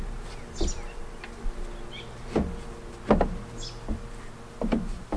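A steady buzzing hum with several pitches running throughout, cut by about seven sharp knocks and thumps at uneven intervals.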